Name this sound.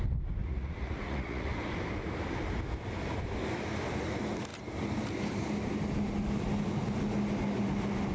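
electric train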